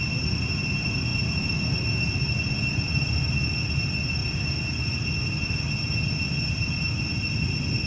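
A steady, high-pitched insect drone, such as a cicada chorus, holding one unbroken pitch, over a continuous low rumble.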